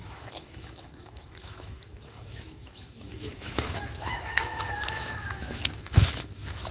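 A rooster crowing once, a drawn-out call of about two seconds starting around four seconds in, over the small wet clicks of puppies eating from a plastic bowl. One sharp click stands out near the end of the crow.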